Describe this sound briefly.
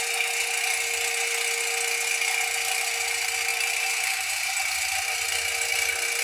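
Hot-melt glue book-binding machine running: an even motor hum with a constant whine and a hissing top, broken by a few light clicks.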